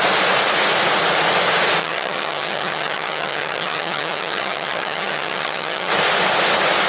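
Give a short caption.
Waterfall: water falling and rushing over rocks into a stream, a steady even rush that does not change.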